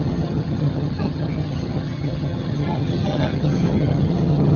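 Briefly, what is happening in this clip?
Small tour boat's engine running steadily under way, with wind rushing on the microphone.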